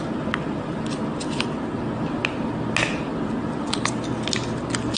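Plastic wrap on a roll of washi tape crinkling and clicking as fingers pick at it to start peeling it off: scattered small sharp clicks, the loudest about three seconds in and just before the end.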